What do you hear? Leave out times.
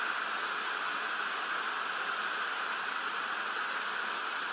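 Television static.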